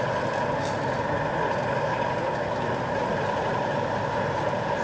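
OO gauge model Class 37 diesel locomotive running with DCC sound: a steady diesel engine note from its small onboard speaker, over the general din of an exhibition hall.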